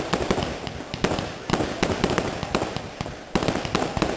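Fireworks display: shells bursting in quick, irregular succession, several sharp reports a second over a crackling hiss. A brief lull ends about three and a half seconds in with a dense fresh volley.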